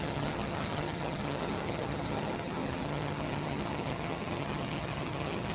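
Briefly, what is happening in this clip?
Steady rushing of Glymur waterfall's falling water, with wind on the microphone.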